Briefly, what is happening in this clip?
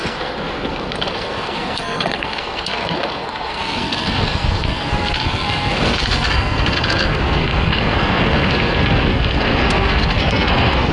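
Mountain bike being ridden along a trail: tyre and wind noise on the camera microphone, with scattered sharp clicks and rattles from the bike.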